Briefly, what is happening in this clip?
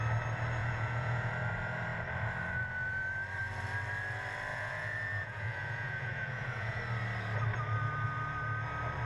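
Sportsman stock car's engine heard from inside the cockpit, its note rising in pitch down each straight and dropping sharply as the driver lifts off for the turns, lap after lap.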